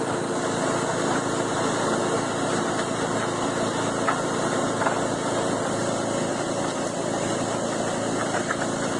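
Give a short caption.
Vintage Jaeger concrete mixer running steadily, its engine driving the turning mixing drum.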